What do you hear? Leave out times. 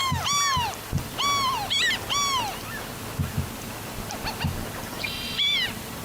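Franklin's gulls calling.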